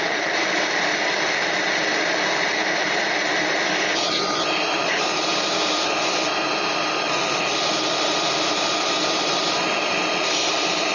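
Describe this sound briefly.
CNC router spindle running with a steady high whine while the dust extractor draws through its hose, as the spindle makes a surfacing pass that faces the top of an oak slab.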